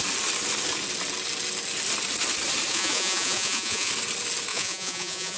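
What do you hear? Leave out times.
Bagless upright vacuum cleaner running on carpet, its motor a steady tone under a dense rattling clatter of small hard flakes being sucked up through the nozzle into the bin.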